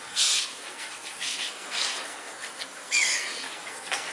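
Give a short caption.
Gulls calling again and again with short, harsh squawks, several falling in pitch and some overlapping, over a steady background hiss.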